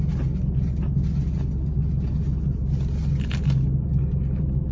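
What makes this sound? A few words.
taco crunch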